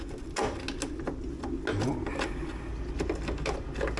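Irregular clicks and light knocks of a T20 Torx screwdriver screwing a rear-light mounting ring onto a motorhome's rear panel, with one sharp click about half a second in and another a little before two seconds.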